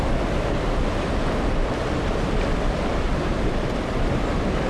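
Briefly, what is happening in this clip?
Steady rush of ocean surf and breaking waves, with wind buffeting the microphone.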